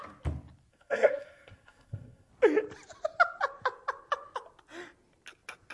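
People laughing: a short burst about a second in, then a run of quick, pulsed laughs. Near the end come a few sharp, quick clicks.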